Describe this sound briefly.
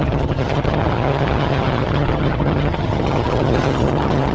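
Go-kart engine running hard as the kart accelerates out of a corner and down a straight, mixed with wind buffeting the onboard camera's microphone; a loud, steady, dense noise.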